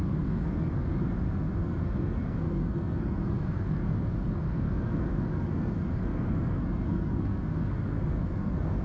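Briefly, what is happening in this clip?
Boeing 737 MAX 8's CFM LEAP-1B turbofan engines heard from inside the cabin, running up to full takeoff power.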